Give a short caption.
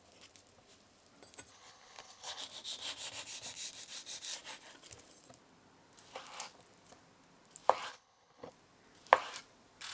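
Kitchen food-preparation sounds.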